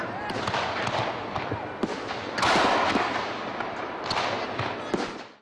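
Aerial fireworks bursting and crackling: three big bursts with many small pops between them, fading out just before the end.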